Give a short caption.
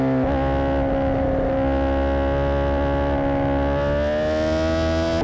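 Honda CBR1000RR SP1's inline-four through a Racefit Growler X exhaust at speed.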